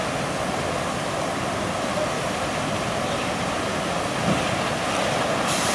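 Steady rushing and splashing of water running down waterslide flumes into their run-out lanes. About five and a half seconds in, a brighter hiss joins as a rider slides out into a run-out lane.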